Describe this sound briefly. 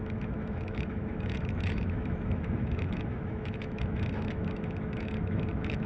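ČD class 750 'brejlovec' diesel-electric locomotive hauling a heavy freight train, heard from the cab.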